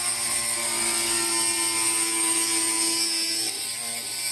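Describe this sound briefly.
A small 220 V 72 W geared micro rotary tool runs an abrasive cut-off disc through a 1/4-inch Whitworth steel bolt: a steady whine from the motor and gear drive under a high grinding hiss.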